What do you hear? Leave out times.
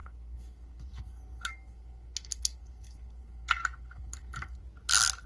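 Scattered metallic clicks and clinks of hand tools and small parts as the terminal hardware is removed from the rear housing of a Ford alternator. The clicks are irregular, with a few louder clinks, some of which ring briefly.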